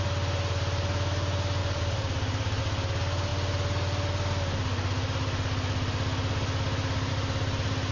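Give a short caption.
Fire truck engine running at raised speed with a steady whine that shifts in pitch a few times.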